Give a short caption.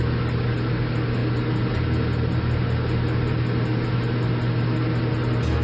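Steady low hum and hiss of a running machine, unchanged throughout.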